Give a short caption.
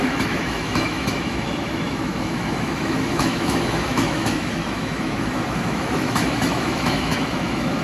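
Double-deck passenger train rolling along an underground station platform.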